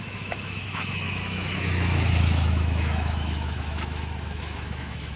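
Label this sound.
motorcycle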